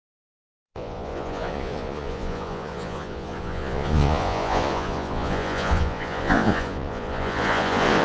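Small waves washing and lapping at a muddy sea shore, with wind buffeting the microphone and a few dull knocks, after about a second of dead silence at the start.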